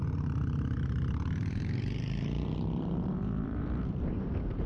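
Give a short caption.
Motorcycle engine pulling away from a stop.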